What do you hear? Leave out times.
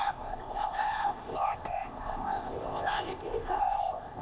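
Several people's voices calling out and talking over one another, with background chatter.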